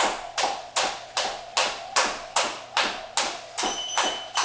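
Jump rope skipping on a hardwood floor: a sharp slap with each turn, about two and a half a second, steady and even. From about three and a half seconds in, an interval timer beeps in short high-pitched pulses, marking the end of the work interval.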